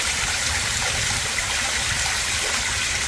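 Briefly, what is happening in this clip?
Small rock waterfall splashing steadily into a garden koi pond.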